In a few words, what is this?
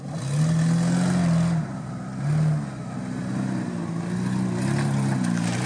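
car engine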